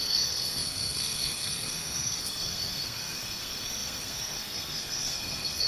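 Jungle-morning insect chorus: layered, steady high-pitched insect calls. One insect chirps in even pulses, about four or five a second, dropping out early and returning near the end, and a higher buzzing trill runs through the first two seconds or so.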